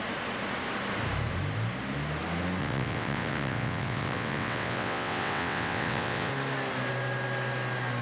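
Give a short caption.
Lexus IS200t's turbocharged four-cylinder engine, breathing through an aftermarket catback exhaust, being run under load on a chassis dyno.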